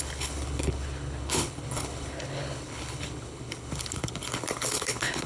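Clear plastic sleeve around a photocard crinkling and crackling in the hands as it is handled and pulled at. The crackling picks up about four seconds in, after a quiet stretch broken by a single soft tap.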